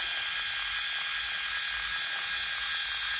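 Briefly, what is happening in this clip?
Conair Quick Twist hair-twisting tool running steadily, its small electric motor and gears giving a high-pitched whine as it spins two strands of yarn to twist them into fringe.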